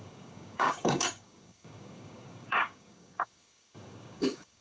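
Kitchen knife chopping through a red chilli onto a wooden cutting board: six sharp knocks, three in quick succession about a second in, then single ones spaced out to near the end.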